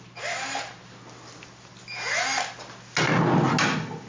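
Power drill whirring in two short bursts, its pitch spinning up and falling back each time, then a louder, harsher run near the end.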